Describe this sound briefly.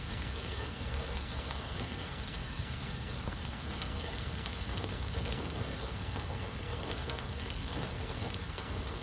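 A large homemade white flare of potassium nitrate, sulfur and flake aluminium burning with a steady hiss and sizzle, with a few small crackles.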